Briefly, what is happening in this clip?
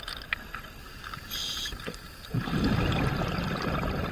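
Scuba diver breathing through a regulator underwater.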